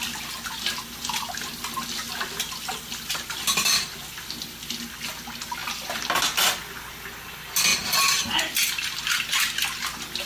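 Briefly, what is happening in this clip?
Dishes being washed by hand in a stainless steel kitchen sink: plates, pans and cutlery clink and clatter against each other and the sink at irregular intervals, over a low wash of water.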